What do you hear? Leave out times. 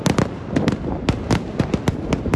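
Dense, continuous fireworks barrage: a large mass of firecrackers and aerial shells going off in rapid, overlapping bangs and crackles with no pause, over a deep rumble.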